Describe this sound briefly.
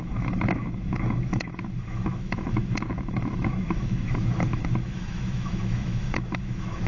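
Vehicle driving steadily along a gravel dirt road: constant engine and tyre rumble with frequent small clicks and rattles.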